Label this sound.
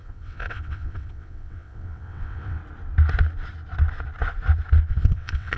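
dirt bike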